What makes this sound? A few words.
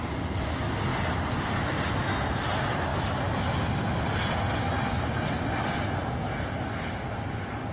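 jet engine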